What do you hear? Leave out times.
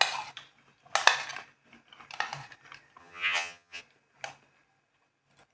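Close-miked eating sounds: irregular chewing and crunching of food.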